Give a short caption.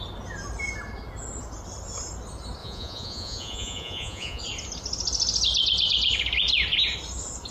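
Birds chirping and singing.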